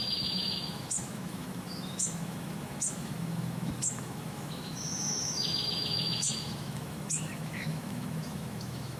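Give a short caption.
Birds chirping: short high chirps scattered throughout.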